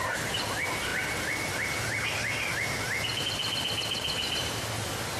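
A songbird singing: a run of about eight quick down-slurred whistles, then a higher, faster trill of about a second and a half, over quiet outdoor background.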